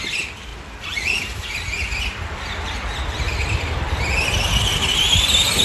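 Electric motor of a 4x4 RC monster truck whining as the truck speeds up across grass, growing louder, its pitch rising over the last couple of seconds.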